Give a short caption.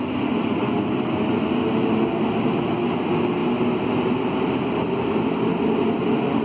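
CAF NS-07 rubber-tyred metro train running steadily at speed through a tunnel, heard from inside the car: an even rolling rush with a faint steady hum underneath.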